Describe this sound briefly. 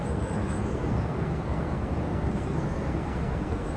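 Steady outdoor city ambience: a low, even hum of distant traffic.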